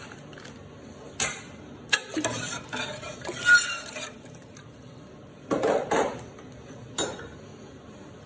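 Metal utensil stirring beef and braising liquid in a steel pressure-cooker pot, clinking and scraping against the pot in several separate strokes, the loudest about three seconds in.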